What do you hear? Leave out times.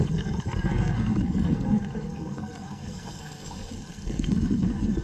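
Scuba regulator breathing heard underwater.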